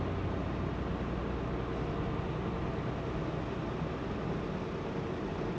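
Kenworth semi truck cruising on the highway, heard from inside the cab: a steady low engine drone under even road noise.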